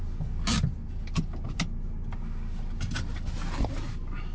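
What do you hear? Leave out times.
Car moving slowly, with a steady low engine and road rumble and about half a dozen irregular sharp clicks and knocks.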